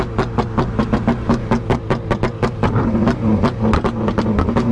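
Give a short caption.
Honda CBR sport bike's inline-four engine through a loud exhaust, revving up as it accelerates.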